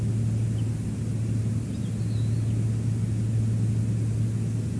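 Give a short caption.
Steady wind and sea noise on an outdoor nest-cam microphone.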